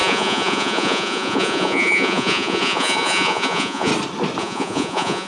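Vintage electric tram running away along its track, its wheels clicking over the rail joints, with short high-pitched squeals about two and three seconds in. The sound fades as the tram draws away.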